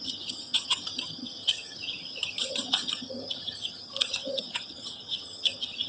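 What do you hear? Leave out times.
Gray squirrel chewing peanuts and sunflower seeds.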